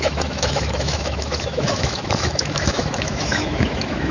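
Close-up chewing and wet mouth sounds of a person eating pork by hand: an irregular run of small clicks, smacks and squelches.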